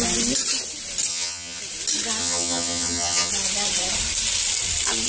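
Vegetables sizzling as they fry in a steel kadhai, stirred with a metal spatula, with a few sharp clinks of the spatula against the pan.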